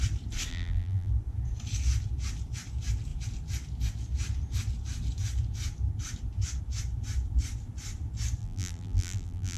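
Wire fitting brush scrubbing the inside of a copper pipe fitting, a rhythmic scratching of about three strokes a second, cleaning the copper bare for soldering.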